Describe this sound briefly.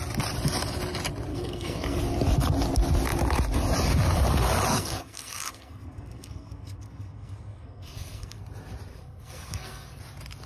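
Paper and masking tape rustling and scraping as they are handled and peeled back from the underside of a glued canvas patch.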